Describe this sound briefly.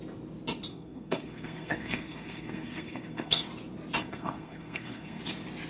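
A utensil scraping and clinking against a metal pot while stirring bread stuffing: scattered light clicks and scrapes.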